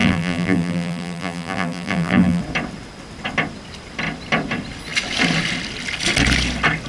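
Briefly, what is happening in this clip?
A hooked largemouth bass thrashing and splashing at the surface as it is reeled to the side of a small boat, with a few sharp knocks on the boat.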